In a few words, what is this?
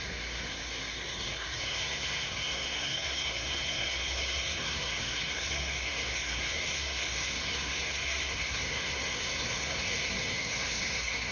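running tap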